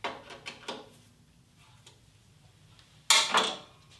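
Screwdriver turning the screws that tighten a miter bar on an aluminium band saw table, with a few short scraping clicks in the first second. About three seconds in comes a louder, sharp metal-and-wood clatter, the loudest sound here.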